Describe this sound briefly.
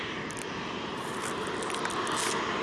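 Boeing 737-700's CFM56-7B jet engines running steadily as the airliner rolls along the runway after landing, a continuous even rush of jet noise.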